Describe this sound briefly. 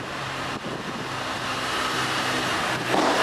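Street traffic.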